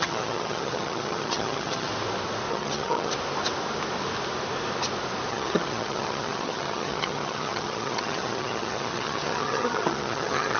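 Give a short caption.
Carniolan honeybees buzzing in a steady drone around an open hive and a lifted honey frame, with a few short knocks.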